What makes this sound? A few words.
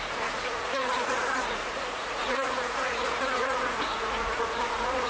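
insect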